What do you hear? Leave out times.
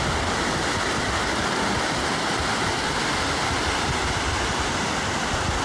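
Ocean surf washing onto a beach, a steady rush of noise.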